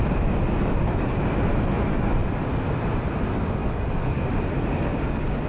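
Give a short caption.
Steady loud airport roar with a constant high whine, and a few brief swells.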